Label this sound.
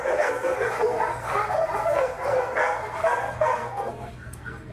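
dog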